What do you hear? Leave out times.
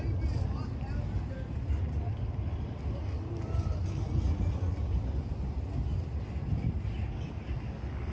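Double-stack intermodal freight train rolling past close by, its well cars rumbling steadily over the rails, with a few faint short squeaks from the running gear.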